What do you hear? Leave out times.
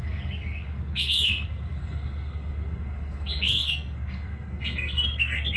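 Caged red-whiskered bulbuls calling.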